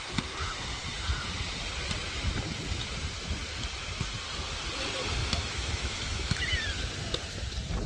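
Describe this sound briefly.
Wind buffeting the microphone over the wash of small waves on a beach, with water sloshing and splashing as people wade and lunge through shallow surf.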